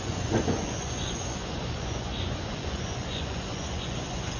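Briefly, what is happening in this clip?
Steady high-pitched chorus of insects.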